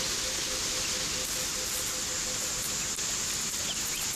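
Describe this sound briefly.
Natural outdoor ambience.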